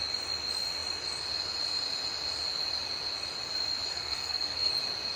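Night-time tropical jungle insect chorus: a steady, unbroken high-pitched drone over a soft even hiss.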